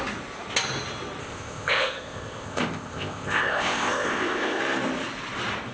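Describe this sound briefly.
Automatic concrete block molding machine and its pallet stacker running.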